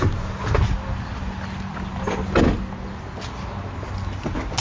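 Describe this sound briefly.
Ford pickup truck door being opened with a few clicks and knocks.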